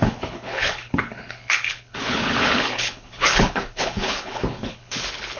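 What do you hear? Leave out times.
Packing being handled in a cardboard box: a foam corner protector pulled off.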